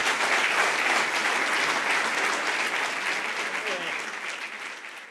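Audience applauding in an auditorium: dense, steady clapping that slowly dies away near the end, with a brief voice audible a little past three and a half seconds in.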